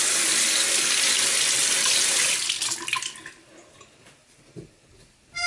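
Water running from a tap into a bathroom sink, a steady rush that dies away about two and a half seconds in.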